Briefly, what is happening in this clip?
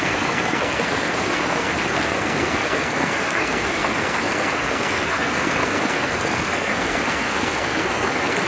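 Rain-swollen mountain creek pouring over a sloping rock ledge into a frothy pool: a steady, even rush of water.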